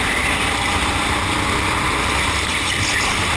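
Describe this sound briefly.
Go-kart motor running at speed, its pitch slowly rising and falling through the laps, over a steady rushing noise.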